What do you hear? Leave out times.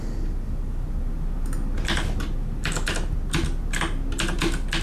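Computer keyboard typing in quick bursts of keystrokes, with short pauses between bursts.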